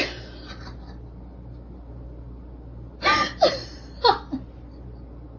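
A woman laughing: a short breathy burst near the start, then a few quick laughs falling in pitch about three seconds in.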